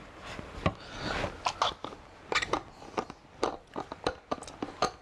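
Handling noise from a clear drinking bottle with a loop cap as it is picked up and opened: a string of sharp clicks and small knocks, with a brief rustle about a second in.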